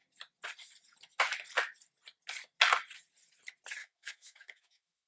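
A Work Your Light Oracle card deck being shuffled by hand: a quick, irregular run of faint papery flicks and slides of cards, stopping about four and a half seconds in.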